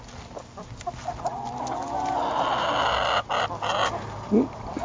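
Hens clucking and squawking, loudest from about two to four seconds in, with a few sharp knocks near the middle and one short rising call near the end.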